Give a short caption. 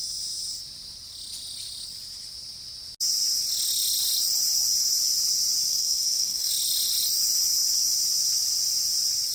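Steady high-pitched chirring of insects in the grass, swelling now and then.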